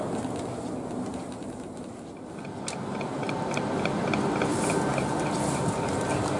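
Steady background hum of a train at a station platform, with a fast, even ticking that starts about two seconds in.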